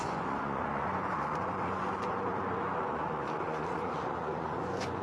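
Steady engine rumble of vehicles with a low droning hum running through it, unchanging in level.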